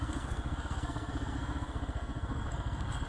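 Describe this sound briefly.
Enduro motorcycle engines running over rough ground.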